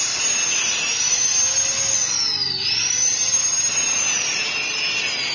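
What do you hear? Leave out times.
Handheld electric angle grinder cutting into the steel shell of a hermetic refrigerator compressor: a loud, steady high-pitched whine with grinding hiss.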